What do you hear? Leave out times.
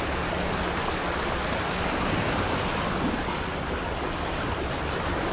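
Steady rush of sea water washing and breaking against the jetty rocks, with wind buffeting the microphone.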